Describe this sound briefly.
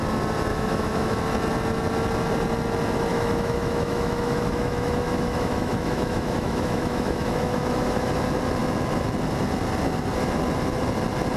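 Motorcycle engine running at road speed under heavy wind rush over the microphone.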